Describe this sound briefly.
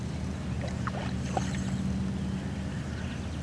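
A hooked striped bass splashing at the surface close to shore while being played on a spinning rod: several short splashes.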